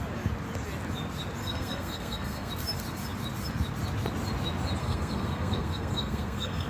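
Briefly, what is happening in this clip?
Steady outdoor background rumble.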